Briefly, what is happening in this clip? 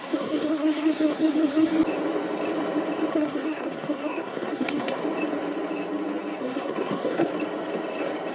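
MN-80 bench lathe running with a steady motor-and-gear whine while a boring bar bores out a hole in a brass blank.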